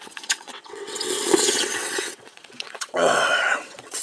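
Yukgaejang broth being spooned and slurped: a longer wet rush about a second in, then a shorter, louder one about three seconds in.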